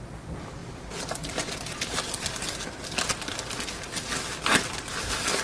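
Clear plastic zip-top bag crinkling and crackling as a handful of wool fibre is handled and pushed into it, starting about half a second in.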